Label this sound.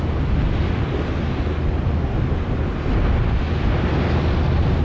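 wind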